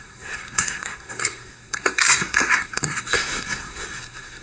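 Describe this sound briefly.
Lego bricks handled by hand on a tabletop: irregular light plastic clicks, clacks and short scrapes, a few louder than the rest.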